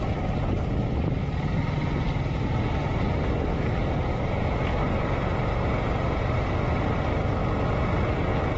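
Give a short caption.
Motorcycle engine running steadily while riding, with wind rushing over the helmet-mounted microphone.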